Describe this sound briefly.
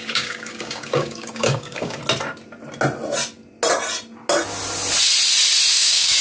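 A metal spatula scraping and knocking against a steel kadai as thick mutton curry is scraped into a pressure cooker: a run of separate clinks and scrapes.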